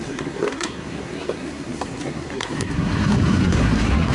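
Gear being handled in an SUV's cargo area, with a few sharp knocks and clicks. About three seconds in, loud wind buffeting the microphone takes over.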